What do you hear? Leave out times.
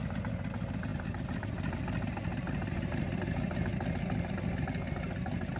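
V8 engine of a Model T roadster hot rod idling steadily and loudly through short open exhaust pipes with no mufflers.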